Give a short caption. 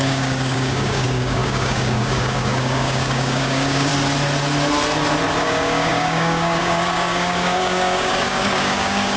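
Alfa Romeo 1750 GTV's twin-cam four-cylinder engine running hard under racing load, heard from inside the cabin.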